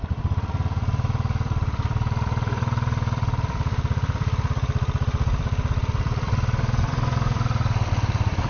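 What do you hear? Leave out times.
Royal Enfield Classic 350 single-cylinder engine running steadily.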